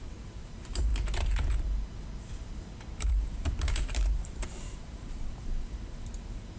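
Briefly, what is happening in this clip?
Computer keyboard typing in several short bursts of keystrokes, with pauses in between.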